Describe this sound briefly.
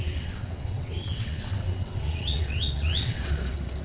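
Small birds chirping, short chirps in quick runs of two or three, over a steady low rumble.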